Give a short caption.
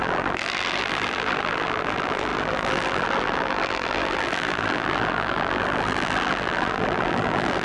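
Steady loud noise with repeated hissing scrapes of hockey skate blades carving and cutting on the ice during tight turns.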